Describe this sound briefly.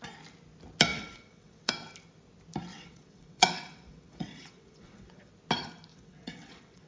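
Metal spoon stirring tofu cubes on a ceramic plate.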